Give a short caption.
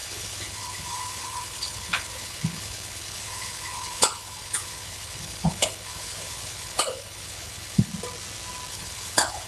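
Badminton rackets striking the shuttlecock during a rally.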